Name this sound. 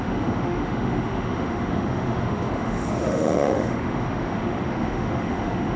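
pug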